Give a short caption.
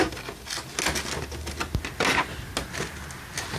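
A plastic RC car body shell being pressed down by hand onto its Velcro strips on the chassis: a handful of sharp plastic taps and clicks.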